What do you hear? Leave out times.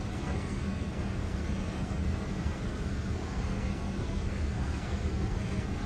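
Steady low cabin rumble of a Boeing 777-300ER taxiing, with a constant hum from its GE90 engines.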